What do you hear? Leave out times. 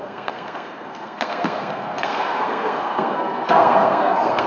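Ice hockey play in a rink: sharp clacks of sticks and puck over the steady scrape of skates on ice.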